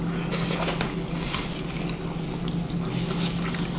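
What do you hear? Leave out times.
Two people chewing boiled beef pelmeni close to the microphone: soft wet biting and chewing with a few faint clicks, over a steady low hum.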